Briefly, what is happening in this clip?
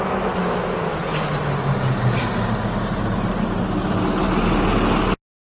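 Lorry driving past on the road over the bridge, its engine and tyres running amid passing traffic noise.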